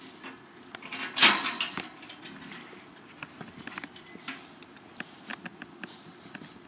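Handling noise from a laptop being carried through a garden. One loud rustle lasts about half a second, starting roughly one and a half seconds in, followed by faint scattered clicks and knocks.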